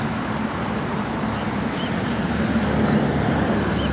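Steady outdoor rush of flowing river water and distant traffic, with a low rumble swelling near the end. A faint high chirp repeats about every two seconds.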